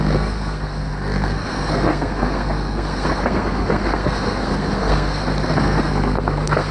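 Johnson 90 hp V4 outboard motor running steadily as a low hum while the boat's hull slaps through choppy water, with wind buffeting the microphone.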